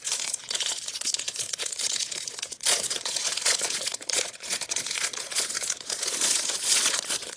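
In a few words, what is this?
plastic wrapper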